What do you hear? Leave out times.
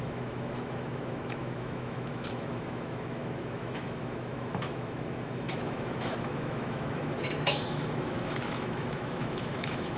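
A metal spatula clinking and tapping against a container and utensils as whipped cream is scooped and spread.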